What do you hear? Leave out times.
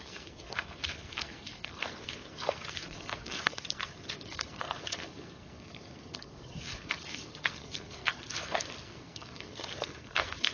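Bare feet wading through shallow water over mud, a steady run of small, irregular splashes and sloshes.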